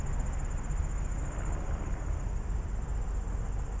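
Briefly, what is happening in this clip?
Crickets and other insects chirping steadily.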